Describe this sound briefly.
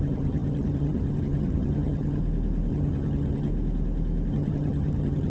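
Diesel engine of a Volvo EWR150E wheeled excavator running steadily, heard from inside the cab as a constant deep hum while the machine works.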